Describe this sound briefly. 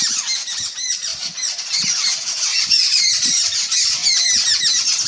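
Many birds calling at once.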